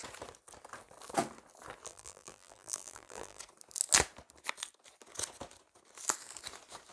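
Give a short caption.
Cardboard Pokémon TCG collection box being torn open along its top by hand, with the crinkling and rustling of its packaging as the contents are pulled out. The tearing and rustling come in short, irregular bursts with small knocks among them.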